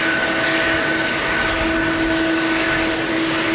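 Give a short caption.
Boeing 777-300's turbofan engines running at taxi power: a steady whine of several tones over a broad jet rush.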